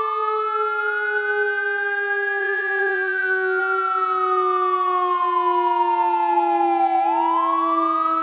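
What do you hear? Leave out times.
Fire truck siren wailing.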